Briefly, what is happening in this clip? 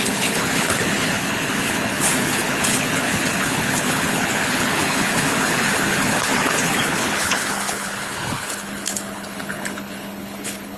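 A utensil clinking and scraping against a metal pot of cooking ramyun noodles: scattered sharp clicks throughout.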